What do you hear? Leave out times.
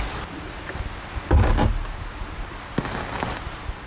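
A few scattered knocks and thumps.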